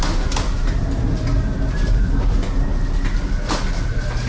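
Steady low rumble and hum inside a cruise ship under way at sea, broken by a few sharp clicks, the loudest about three and a half seconds in.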